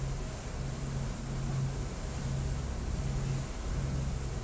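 Passenger ferry's engines running steadily underway, a constant low drone with an even rush of water and air noise over it.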